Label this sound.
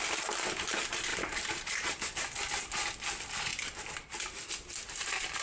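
canvas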